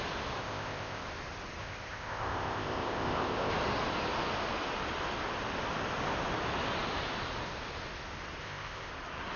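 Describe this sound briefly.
Sea waves breaking on the shore.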